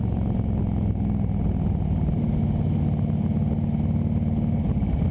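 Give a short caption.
Cruiser motorcycle engine running loud while riding in traffic, heard from the bike itself.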